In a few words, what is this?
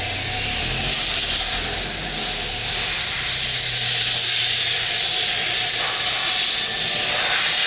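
hiss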